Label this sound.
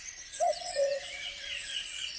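cuckoo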